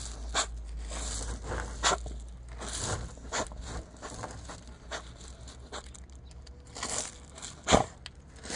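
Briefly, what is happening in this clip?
A dog digging in loose gravel, the stones crunching and scraping in irregular bursts throughout.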